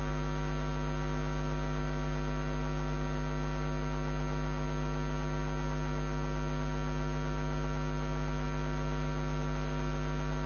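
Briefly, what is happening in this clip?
Steady electrical mains hum with many overtones, unchanging in pitch and level.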